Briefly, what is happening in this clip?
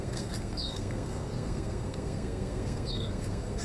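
A small bird gives short, falling chirps, about four in all, two of them clear, over a steady low rumble.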